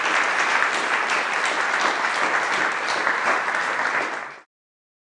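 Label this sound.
applause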